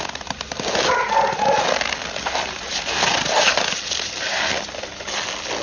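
West Siberian laikas moving about on packed snow, their paws crunching, with a short whine a little over a second in.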